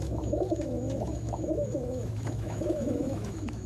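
Domestic pigeons cooing: a continuous run of low, wavering coos.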